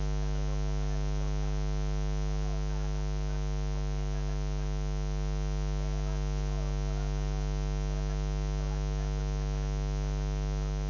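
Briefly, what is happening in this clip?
Steady electrical mains hum, a low buzz with a ladder of higher overtones that never changes.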